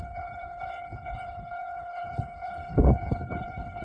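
Railway level-crossing alarm ringing as a steady high tone, over wind buffeting the microphone, with a strong gust about three seconds in.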